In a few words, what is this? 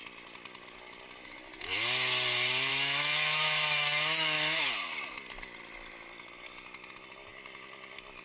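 chainsaw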